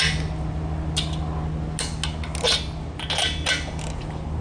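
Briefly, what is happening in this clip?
Sharp metallic clicks and clinks of a socket wrench with an extension and spark plug socket being fitted onto and turned on spark plugs in the cylinder heads of a Socata TB20's six-cylinder aircraft engine, some with a short ringing note.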